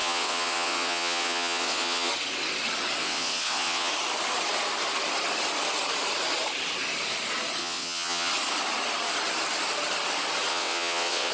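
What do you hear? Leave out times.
Carpet extraction wand spraying and vacuuming across carpet: a steady rushing hiss of suction that swells and dips as the wand is pulled across the carpet in strokes.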